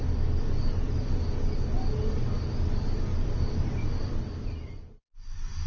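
Boosted recorder background noise: a steady low rumble and hiss, with a faint high chirping repeating about twice a second. The sound cuts out suddenly a little after four and a half seconds in, and different noise comes in just before the end.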